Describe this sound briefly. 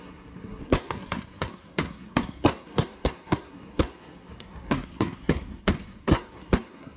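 Aerial fireworks going off shot after shot: a rapid string of sharp bangs.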